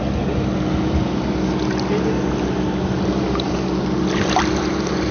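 Motorboat engine running steadily with a constant hum over water and wind noise, cut off abruptly near the end.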